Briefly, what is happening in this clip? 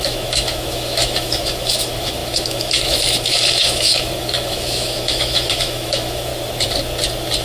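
Typing on a computer keyboard.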